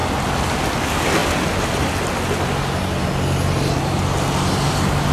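Turboprop engines of two Bombardier CL-215T/415 water bombers flying low, a steady low drone that grows stronger over the last couple of seconds as the planes approach.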